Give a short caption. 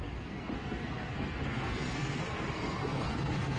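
Electric train approaching on the near track, its wheels rumbling and clacking over the rail joints, growing steadily louder.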